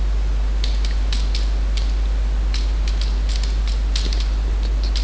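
Typing on a computer keyboard: about twenty key clicks at an uneven pace, starting about half a second in, over a steady low hum.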